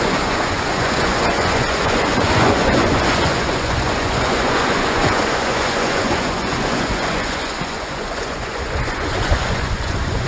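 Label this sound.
waves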